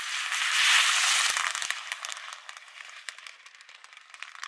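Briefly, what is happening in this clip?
A rally car passing fast on a gravel stage.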